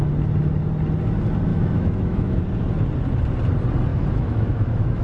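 Cab interior sound of a GMC Sierra 3500HD's 6.6 Duramax V8 turbo-diesel pulling the truck up through highway speed, mixed with steady road and tyre rumble. A steady low engine hum holds for about three seconds, then fades into the road noise.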